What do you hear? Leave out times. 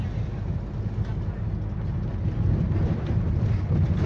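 Cabin noise of a bus driving through city streets.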